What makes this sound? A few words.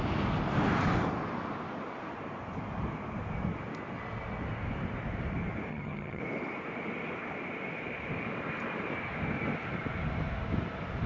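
jet airliner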